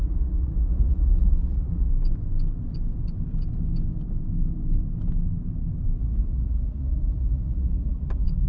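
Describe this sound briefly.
Renault ZOE R110 electric car driving in town traffic, heard from inside the cabin.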